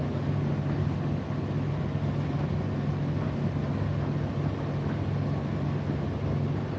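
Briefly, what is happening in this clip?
Indesit IDC8T3 8 kg condenser tumble dryer running mid-cycle: a steady low hum that does not change.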